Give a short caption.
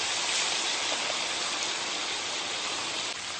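Chicken pieces deep-frying in hot oil in an iron wok: a steady, loud sizzle.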